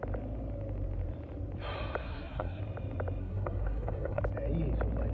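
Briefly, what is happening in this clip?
Steady low road and engine rumble inside a moving car's cabin, with scattered light clicks and rattles.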